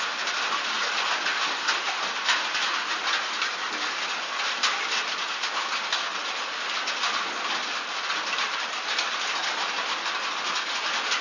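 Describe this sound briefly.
Steady rain: an even hiss with many fine drop ticks pattering throughout.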